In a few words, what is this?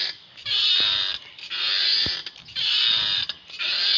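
swing chain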